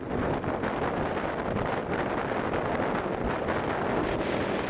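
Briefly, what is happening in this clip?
Cruiser motorcycle running steadily at highway speed, its engine mixed with heavy wind buffeting on the handlebar-mounted camera's microphone.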